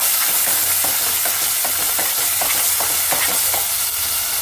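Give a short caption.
Ground masala paste sizzling in oil in a stainless steel kadai, stirred without pause by a metal spatula that scrapes and taps against the pan many times. The paste is being fried until the oil separates from it.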